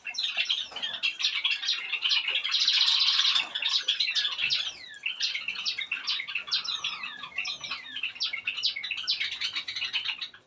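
A flock of small cage birds chirping and twittering together, a dense chorus of quick rising and falling calls, at its thickest around two to three seconds in. It fades out about a second before the end.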